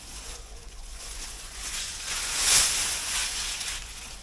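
A thin plastic bag rustling and crinkling as it is handled and filled, loudest a little past halfway through.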